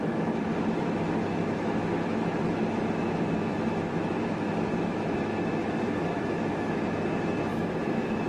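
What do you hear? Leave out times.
Mahindra tractor's diesel engine running steadily under load, driving the hydraulics of a Titan BK215 three-point backhoe as it digs, with a steady high whine over the engine noise.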